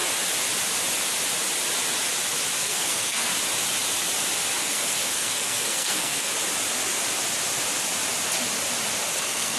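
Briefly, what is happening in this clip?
Steady rushing hiss of a waterfall.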